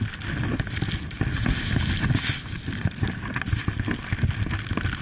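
Skis turning through deep powder snow: a steady rushing hiss broken by frequent small knocks and thumps.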